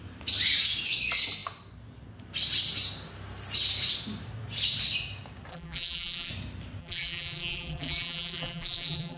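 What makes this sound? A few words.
squirrel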